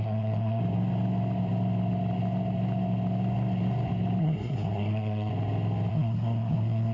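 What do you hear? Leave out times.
WISSOTA Street Stock race car's V8 engine running hard under racing load, heard loud from inside the cockpit.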